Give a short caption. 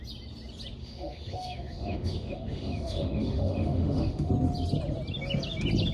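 Many small birds chirping at once, a steady chatter of quick, short calls, over a low rumble.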